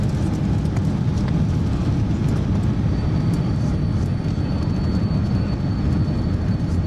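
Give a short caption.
Steady low rumble inside the cabin of an Airbus A380 while it taxis, with the engines at low power.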